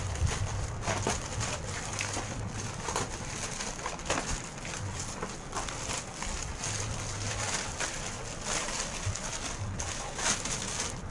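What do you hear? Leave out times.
Cellophane gift wrap crinkling and rustling in irregular crackles as it is pulled and torn off a gift tray.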